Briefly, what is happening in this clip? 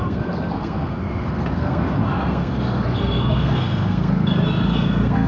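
Street traffic.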